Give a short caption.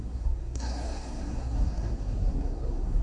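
A bird calling.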